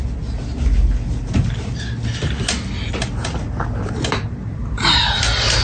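Handling noise from a phone camera being picked up and moved: scattered clicks and taps, with a burst of close rustling near the end.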